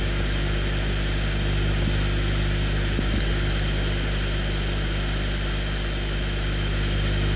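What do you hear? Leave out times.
Steady low hum of room background noise, unchanging throughout.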